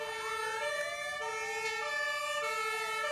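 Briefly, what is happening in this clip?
Several fire engine sirens sounding at once.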